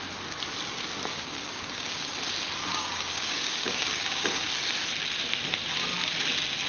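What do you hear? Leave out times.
Food frying in a pan on a gas hob.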